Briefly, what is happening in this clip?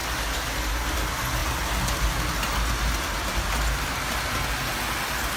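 Model trains running on the layout: a steady whirring of their motors and wheels rolling on the rails, with a few light clicks.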